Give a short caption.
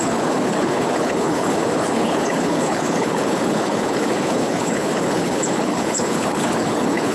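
Steady outdoor background hiss, with a handful of faint, very high, thin bird call notes scattered through it.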